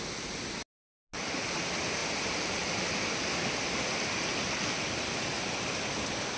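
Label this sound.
stream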